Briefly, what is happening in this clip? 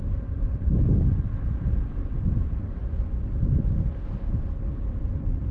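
Wind buffeting the microphone on the deck of a cruise ship under way, coming in gusts.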